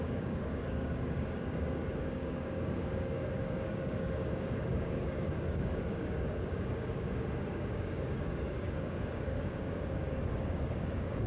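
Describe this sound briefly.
Steady drone of a telescopic boom lift's engine running as the machine drives and swings its boom, a low hum with a faint steady tone over it.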